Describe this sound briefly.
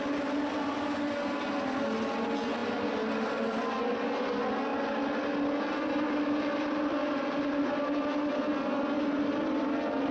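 Several Legend race cars' small high-revving motorcycle engines racing together on a short oval. Their pitches rise and fall steadily as they go through the laps.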